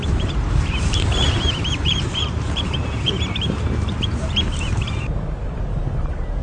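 Many Eurasian oystercatchers giving short, sharp piping calls over a steady low rumble: the alarm calls of a flock flushed into the air by a cannon-net firing. The calling stops abruptly about five seconds in.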